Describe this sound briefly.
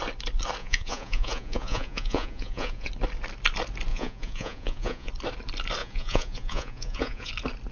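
Close-miked chewing of tough, chewy cowhide strips from a spicy cowhide and vegetable-root hodgepodge.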